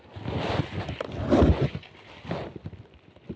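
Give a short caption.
Irregular rustling and knocking as dry bamboo leaf litter and pieces of wild honeycomb are handled.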